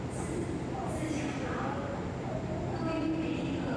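Electric commuter train standing at a platform with a steady low hum, while another train approaches the station. People's voices are heard over it.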